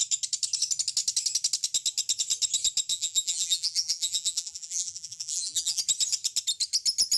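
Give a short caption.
Lovebird chattering in a long, rapid, high-pitched trill (the 'ngekek' call).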